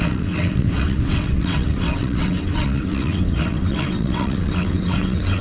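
Spinning reel being cranked steadily to retrieve a lure: a soft rasping stroke about three times a second, over a low steady hum.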